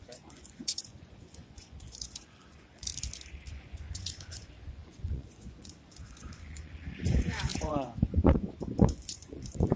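Green palm frond leaves crackling and rustling in quick small clicks as they are twisted by hand, the folds of a woven palm-leaf flower being pulled into shape.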